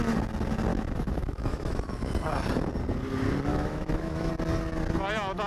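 Polaris SKS 700 snowmobile's two-stroke twin engine running under way on the trail, its pitch sagging and then climbing slowly as the throttle changes, over a rough running noise from the track.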